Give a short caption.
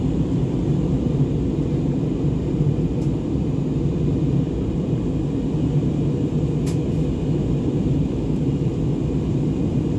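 Steady low cabin noise of an Airbus A320-family airliner in cruise: jet engines and airflow heard from a window seat beside the wing.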